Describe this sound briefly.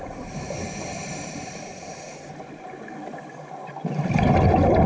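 Scuba diver's breathing through the regulator, heard underwater.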